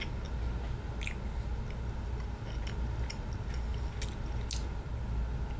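A person chewing a soft pizza slider with the mouth close to the microphone: wet chewing and scattered lip smacks over a steady low hum. A sharp click about four and a half seconds in is the loudest sound.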